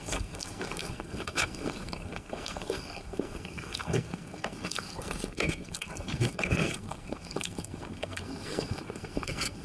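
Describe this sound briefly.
Close-up eating sounds of boiled organ meats: chewing and biting, with knives cutting and clicking against a metal platter in scattered, irregular clicks.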